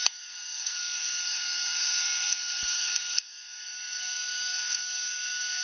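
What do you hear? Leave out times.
Karsten Gintschel "Tornado" model steam turbine whining at high speed over a steady steam hiss.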